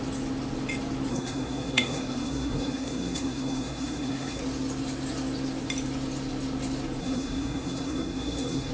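A metal fork clicks against white plates a few times, loudest about one and a half seconds in, as shredded beef is scooped into fried plantain cups. A steady low hum runs underneath.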